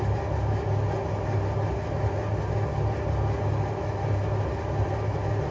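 A steady, unchanging machine hum with a low drone.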